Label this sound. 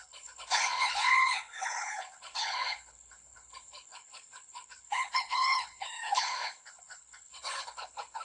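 rooster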